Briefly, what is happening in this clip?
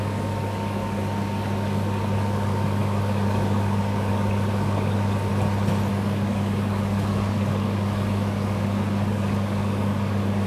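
Steady low hum over the sizzle of chips deep-frying in hot oil in a wok.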